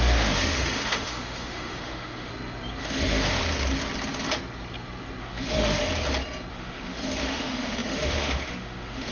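Electric sewing machine stitching in short runs, stopping and starting several times.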